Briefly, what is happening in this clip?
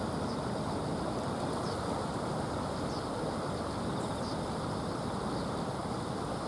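Steady rushing of a swollen, fast-flowing river after rain, with a few faint high chirps now and then.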